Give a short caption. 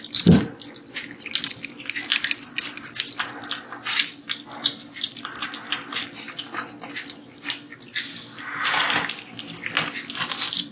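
Two young kittens crunching dry kibble from ceramic bowls: fast, irregular crisp crunching and clicking.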